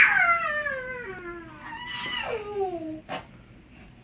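A small child's high-pitched squeals: two long calls, each sliding down in pitch, the first loud at the start and a quieter one about two seconds in, then a short click near the end.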